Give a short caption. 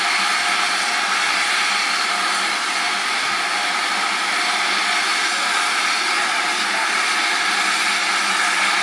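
Steam locomotive No. 4160, a GWR 5101-class large prairie tank engine, blowing off a loud, steady hiss of steam.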